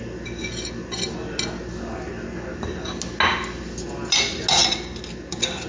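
Kitchen crockery clinking: about six sharp clinks of glass and ceramic, starting about halfway through, over a faint steady hum.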